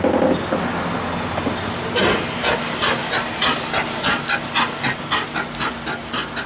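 1910 Stanley Steamer Model 60 steam car pulling away from a standstill: a burst of steam hiss as it starts, then the steam exhaust chuffing about three times a second, growing fainter as the car drives off.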